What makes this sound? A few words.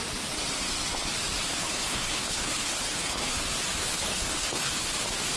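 waterfall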